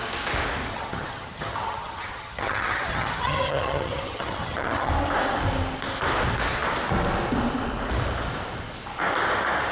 kinder spielen tischtennis im saal des kinder- und jugendzentrums big palais.